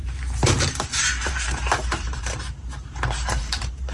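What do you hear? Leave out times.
Paper rustling as hands handle sticker sheets and planner pages.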